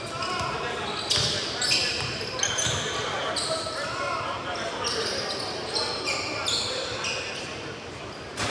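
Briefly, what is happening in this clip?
Basketball game in a gymnasium: a ball bouncing on the hardwood court and players' voices calling out, echoing in the large hall.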